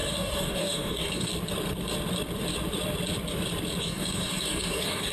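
Steady rush of wind on the microphone and knobby tyre noise from a tandem mountain bike rolling fast along a dirt road.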